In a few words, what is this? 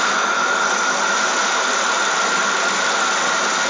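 steam engine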